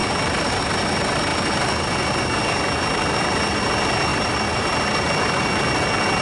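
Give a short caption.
Helicopter noise recorded aboard the aircraft: a steady, dense rush of rotor and engine noise with a thin, steady high whine above it.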